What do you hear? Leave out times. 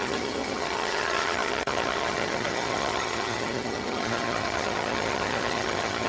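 Foley Belsaw Sharpall grinder running, its wheel grinding the steel wood chipper blades held in a sliding fixture. The grinding comes and goes.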